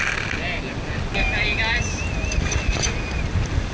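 Wind and water noise aboard a 12 Metre sailing yacht under way, with brief voices at the start and a faint warbling, whistle-like tone through the middle.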